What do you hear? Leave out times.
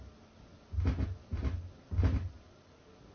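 Fingertips drumming on a cloth-covered table: about nine short, soft thumps at uneven intervals.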